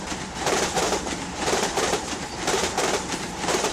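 Train wheels clacking over jointed rail as the cars pass at speed, a steady rhythm of paired clacks over a rolling rumble.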